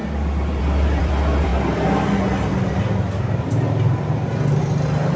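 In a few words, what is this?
metal parts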